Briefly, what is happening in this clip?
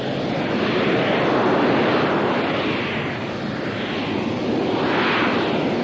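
Jet noise from a Sea Harrier's Rolls-Royce Pegasus vectored-thrust turbofan as the aircraft hovers and manoeuvres on jet lift.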